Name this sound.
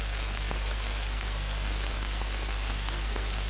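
film hiss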